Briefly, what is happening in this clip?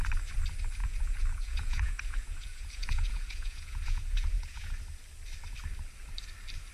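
Mountain bike riding down a rough dirt trail: wind buffeting the microphone as a heavy, uneven rumble, with the bike rattling and clicking over the bumps.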